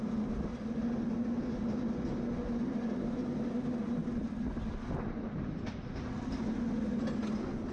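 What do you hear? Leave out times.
San Francisco California Street cable car running along its line.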